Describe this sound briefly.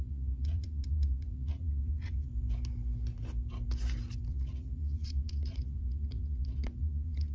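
Scattered small plastic clicks and taps as an Advanced Bionics Neptune cochlear-implant sound processor, its AAA battery, controller and cable are handled and fitted together.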